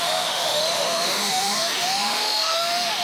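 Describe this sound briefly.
Two-stroke chainsaw running at high revs while cutting into the base of a large tree trunk, its engine pitch dipping each time it bogs in the wood.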